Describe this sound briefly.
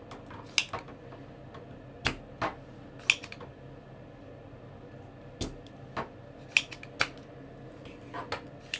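Spring-loaded desoldering pump (solder sucker) cocked and fired again and again to suck molten solder out of a circuit-board mounting hole: about twenty sharp clicks, irregularly spaced, many in quick pairs.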